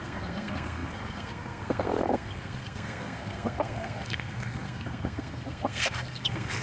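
Mother hen clucking softly, with scattered short calls from the hen and chicks, a few louder ones near the end. A brief scratchy rustle of dirt about one and a half seconds in as she dust-bathes.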